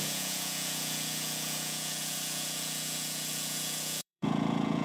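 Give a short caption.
Toro GW2500i inverter generator running in short takes split by abrupt cuts.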